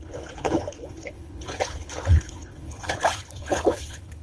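A hooked tilapia thrashing at the water's surface as it is pulled in to the shore, in several separate splashes, the loudest near the end. A dull thump comes about halfway through.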